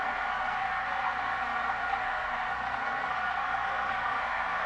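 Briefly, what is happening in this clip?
A steady, unchanging machine hum with two constant high-pitched tones running through it.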